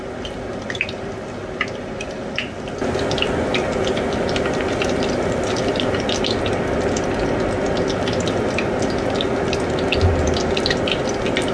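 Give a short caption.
Hot oil faintly sizzling with scattered sharp crackles and pops as chicken lollipops deep-fry.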